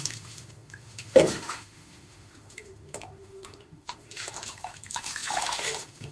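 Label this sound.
pouring water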